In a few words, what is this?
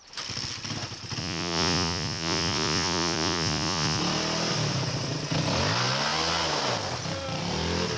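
motorcycle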